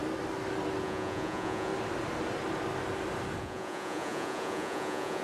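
Thalys high-speed train power car standing at the platform, its cooling fans and on-board equipment giving a loud, steady whirr with a constant hum.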